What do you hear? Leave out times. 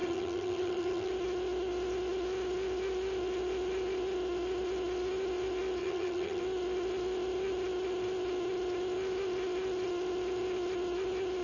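Pneumatic air scribe running continuously, its vibrating needle chipping at Green River Formation stone: a steady buzzing tone with a hiss above it.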